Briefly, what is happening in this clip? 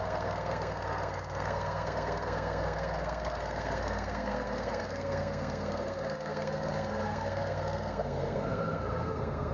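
Deutz F8L413 air-cooled V8 diesel of a Wagner ST3.5 underground scooptram loader running as the machine drives, its engine speed rising and falling with the throttle several times.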